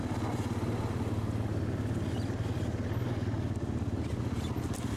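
Four-wheeler ATV engine running steadily under way on a dirt trail, a low, even drone.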